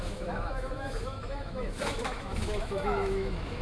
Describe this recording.
garbage man doing their work, talking, moving about their truck and another group of locals talking. (binaural)